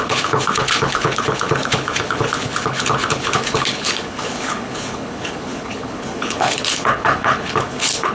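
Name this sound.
stir stick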